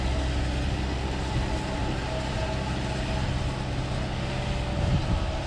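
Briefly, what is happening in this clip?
Caterpillar 289D compact track loader's diesel engine running steadily at working speed as it drives a hydraulic power box rake through gravel.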